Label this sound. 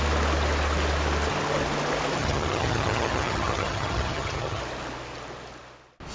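stream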